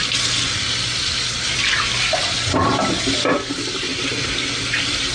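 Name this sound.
faucet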